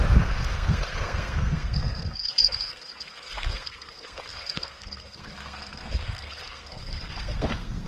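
Small waves lapping and trickling on a stony lakeshore, with a low rumble of wind on the microphone that eases off after the first couple of seconds. A faint, thin, steady high tone runs through the middle.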